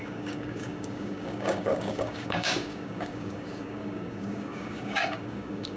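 Kitchen knife scraping and tapping on a plastic cutting board while cutting a fish: a cluster of short sharp scrapes about two seconds in and one more about five seconds in, over a steady low hum.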